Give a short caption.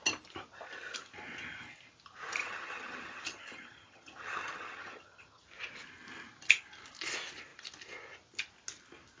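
People eating spicy rabokki: noodles slurped and chewed.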